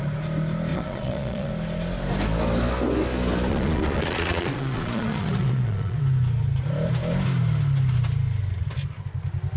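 Polaris RZR side-by-side's engine revving up and down repeatedly as it crawls over boulders, with a loud scrabbling burst of tyres and underside on rock about four seconds in.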